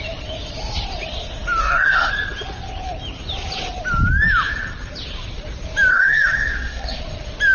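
A bird calling over and over, about every two seconds: each call a single whistled note that rises and then drops, with a fainter, lower call underneath. A short low thump about four seconds in.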